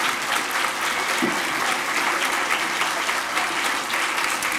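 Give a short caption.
Large audience applauding.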